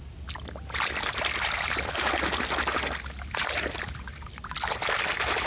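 Water splashing and sloshing as a hand swishes a small plastic toy car back and forth in a puddle to rinse off mud. It comes in three bursts: a long one starting about half a second in, a short one a little later, and another near the end.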